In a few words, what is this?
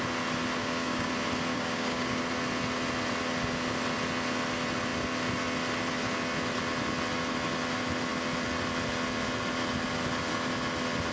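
boat engine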